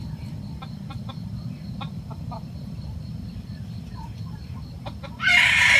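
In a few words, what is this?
rooster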